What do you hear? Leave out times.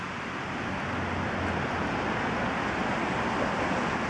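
Steady rushing noise of wind and city street traffic in a snowstorm, growing slowly louder.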